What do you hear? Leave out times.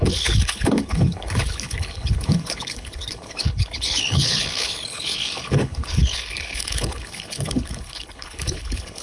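Water slapping against the hull of a small wooden fishing boat, with irregular low knocks and thumps on the boat.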